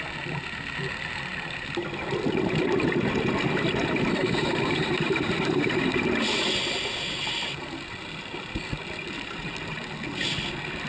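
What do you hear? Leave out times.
Underwater sound through a camera housing.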